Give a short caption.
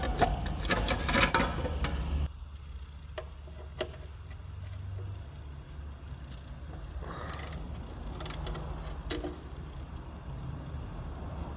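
Hand ratchet and socket clicking and clinking on car underbody bolts, over a steady low hum.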